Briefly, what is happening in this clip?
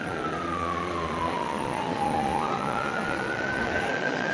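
Emergency vehicle siren wailing.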